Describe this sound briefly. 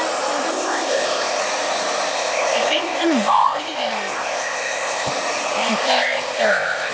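Keratin Complex heat therapy hair dryer blowing steadily.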